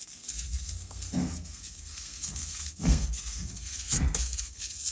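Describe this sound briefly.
A flat paintbrush stroking Mod Podge glue over crinkled tissue paper on a board: soft, irregular swishing and scratching strokes.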